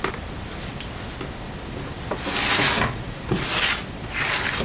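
Handling of a disassembled laptop screen assembly on a wooden desk: a few light clicks, then three short scraping rubs in the second half, each under a second long.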